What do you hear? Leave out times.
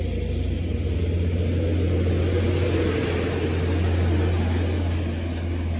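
Diesel engines of heavy trucks and other vehicles running close by in slow traffic.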